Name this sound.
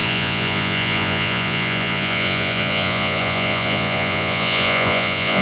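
tube radio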